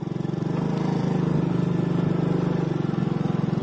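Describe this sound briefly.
Small motorcycle engine running steadily while the bike is ridden, heard close up with a rapid, even throb.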